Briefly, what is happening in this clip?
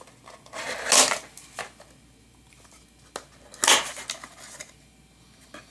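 Cardboard mailer box being torn open by hand.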